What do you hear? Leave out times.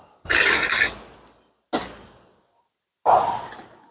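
Cutter blade slicing the packing tape on a cardboard carton: four separate scraping, tearing strokes.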